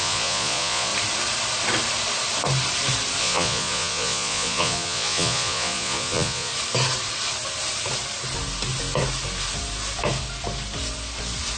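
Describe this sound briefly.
Minced meat and dried mushrooms sizzling in a nonstick wok as a wooden spatula stirs them.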